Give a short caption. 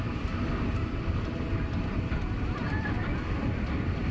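Wind buffeting an action camera's microphone, with wake and spray water rushing past a banana boat towed at speed: a loud, steady low rumble.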